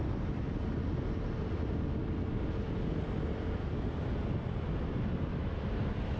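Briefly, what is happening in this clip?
Steady wind rush and buffeting on the microphone over motorcycle road noise while riding at speed.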